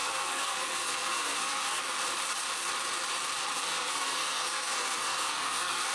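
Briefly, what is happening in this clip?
Handheld gas torch burning with a steady hiss, its flame held against a painted wood board.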